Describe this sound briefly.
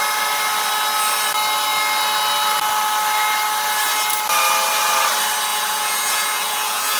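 Workshop work sounds.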